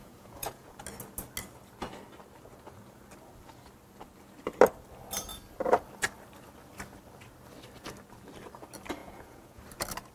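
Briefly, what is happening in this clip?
Close-up eating sounds: scattered light clicks and taps of chopsticks against a dish and the hot-pot, mixed with chewing and mouth sounds.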